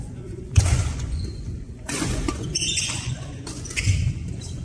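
A badminton rally in a large hall: about four sharp racket-on-shuttlecock hits a second or so apart, with players' footsteps on the wooden court, each hit echoing.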